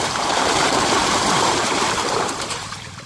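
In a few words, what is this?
water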